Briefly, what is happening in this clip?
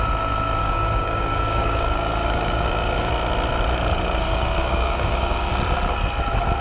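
BMW R 1200 GS boxer-twin engine running at road speed, with heavy wind rumble on the microphone.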